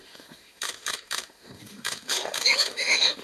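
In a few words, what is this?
wild boar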